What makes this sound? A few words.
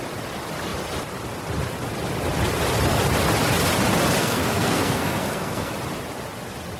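ocean waves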